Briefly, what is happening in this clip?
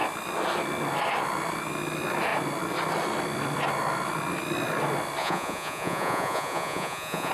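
Handheld immersion blender running in a pot of hot milk and chocolate, frothing it. Its motor gives a steady whine that wavers slightly in pitch, over the churning and splashing of the liquid.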